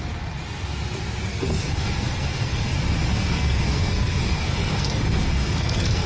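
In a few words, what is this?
truck engine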